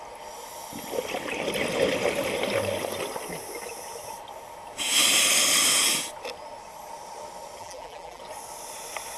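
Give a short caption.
Scuba diver breathing through an open-circuit regulator underwater.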